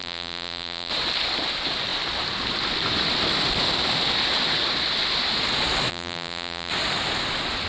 仁愛村, Nangan Township - sound of the waves
sound of the waves, On the beach